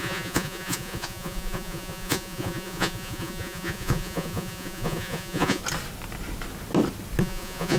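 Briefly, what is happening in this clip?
Scattered small clicks and taps of fingers handling display cables and pressing small connectors onto a MacBook Pro's logic board.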